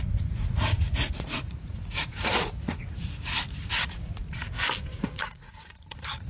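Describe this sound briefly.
A kitchen knife cutting into and peeling back the tough outer husk of a fresh bamboo shoot on a wooden cutting board: irregular sharp cuts, tears and knocks, coming in clusters.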